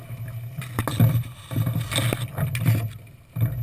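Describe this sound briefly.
Knocks, thumps and rattles from crew and gear moving about in a small wooden-floored sailing dinghy, picked up through the hull with a low rumble.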